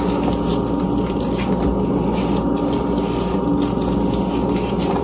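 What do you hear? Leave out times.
Soft, faint wet handling sounds of charred eggplant skin being peeled off by gloved hands, over a steady low electrical hum.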